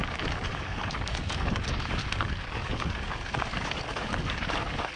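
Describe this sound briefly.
Mountain bike rolling down loose, rocky singletrack: a continuous crackle and clatter of knobby tyres and the bike over small stones, with a low wind rumble on the camera microphone.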